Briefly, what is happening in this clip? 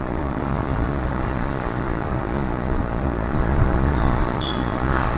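Steady low engine and road rumble of a car driving.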